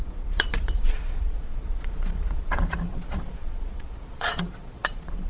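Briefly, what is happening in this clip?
Dishes and utensils clinking, knocking and scraping during food preparation, in irregular strokes.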